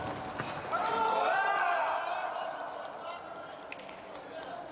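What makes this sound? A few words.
futsal players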